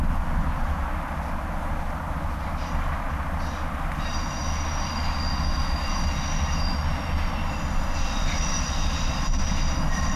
Lagan Footpath - soundwalk near the Lagan
Soundwalk near the lagan path.
Use headphones for better reproduction.
Northern Ireland, United Kingdom, European Union, 18 February 2010, 17:33